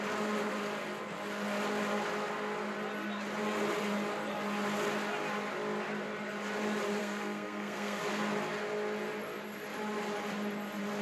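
Wood shavings machinery and an inclined belt conveyor running, with a loud steady machine drone, a constant hum and a hiss from shavings pouring into a metal hopper.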